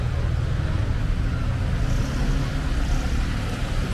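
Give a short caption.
Road traffic: motor vehicle engines running in a continuous low rumble.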